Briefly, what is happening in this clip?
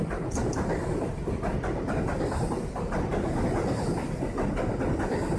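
R62A subway train pulling out of a station and running past.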